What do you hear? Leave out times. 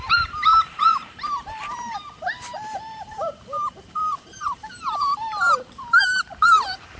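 Five-week-old Australian Labradoodle puppies whimpering and yipping: many short, high-pitched calls that bend in pitch, often overlapping in runs with a few short pauses.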